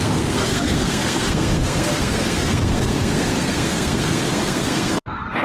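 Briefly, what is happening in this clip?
Violent storm: strong gusting wind and heavy driving rain, with wind buffeting the microphone.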